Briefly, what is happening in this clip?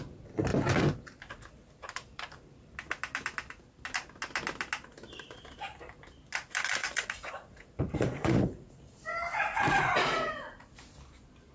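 Plastic toy gun's trigger and mechanism clicking sharply, singly and in quick runs.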